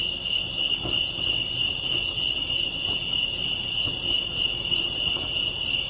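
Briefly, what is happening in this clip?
Crickets chirping together in a steady, unbroken high-pitched trill, over a low background rumble.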